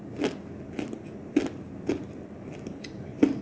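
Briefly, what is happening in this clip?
Biting and chewing a lump of nzu, the dry white edible kaolin clay: an irregular run of sharp crunches, a few of them louder than the rest.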